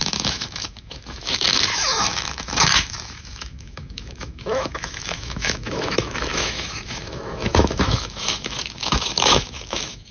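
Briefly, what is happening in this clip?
Plastic shrink wrap being torn and peeled off a vinyl LP sleeve by hand.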